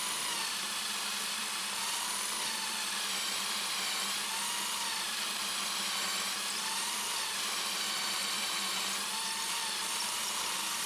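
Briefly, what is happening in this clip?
Electric power drill motor whining steadily as it drives a 6 mm twist drill, held in a collet-chuck toolpost drill, through a 316 stainless steel bar. The pitch of the whine dips and recovers again and again as the bit is fed in and the motor takes the load.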